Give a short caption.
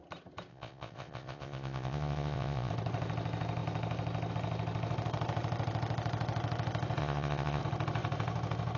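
Janome embroidery machine starting up.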